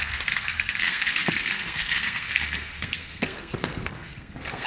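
New Year's firecrackers and fireworks: a rapid crackling for about three seconds, then several separate sharp bangs.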